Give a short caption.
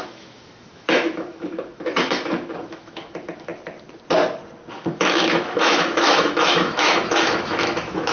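A hand tool working the fasteners of a snowblower's plastic cover.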